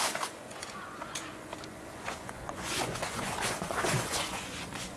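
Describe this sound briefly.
Scattered soft footsteps, scuffs and clicks on artificial turf as a dog moves around playing fetch.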